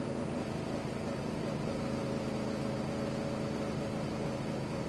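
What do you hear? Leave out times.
Yamaha MT-10's crossplane inline-four running low.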